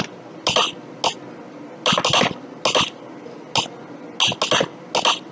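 Computer mouse and keyboard clicks from drawing hair paths with the pen tool, in about eight short groups of one to four quick clicks each.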